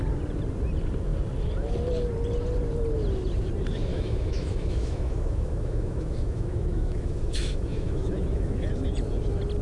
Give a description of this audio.
grey seals soundscape ... mainly females and pups ... parabolic ... bird call from ... skylark ... dunnock ... mipit ... pied wagtail ... starling ... chaffinch robin ... crow ... all sorts of background noise ...